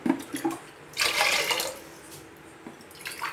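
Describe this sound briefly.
Water poured into an open aluminium pressure cooker pot in a few short splashing pours.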